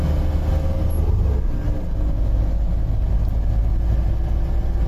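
Inside a moving vehicle on the road: a steady, loud, low rumble of engine and road noise. It cuts off abruptly near the end.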